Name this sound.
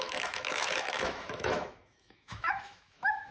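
plastic packaging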